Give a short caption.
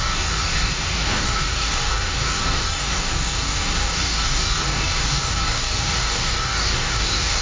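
DAF XF truck on the move: steady diesel engine drone and road noise, heaviest in the low end, with faint steady whines running through.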